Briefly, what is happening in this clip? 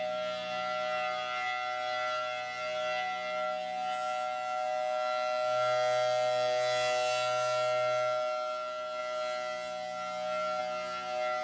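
Federal Signal Thunderbolt 1003 outdoor warning siren sounding the Alert signal, a steady tone that does not rise or fall in pitch.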